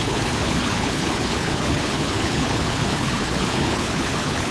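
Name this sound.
fountain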